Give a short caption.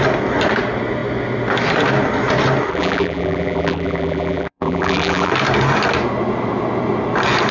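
Hanimex Rondette 1800 vertical carousel slide projector running with a steady fan hum.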